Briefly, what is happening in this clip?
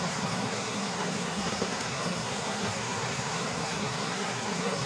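Steady hum and hiss of a running fan, with a few faint ticks of paper being handled.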